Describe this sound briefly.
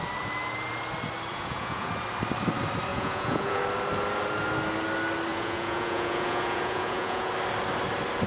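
Electric RC helicopter (Ikarus Eco 8) spooling up.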